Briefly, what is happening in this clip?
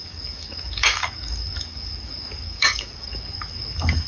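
A person chewing a mouthful of rice, peas and potatoes, with a few sharp clicks of a metal spoon scattered through.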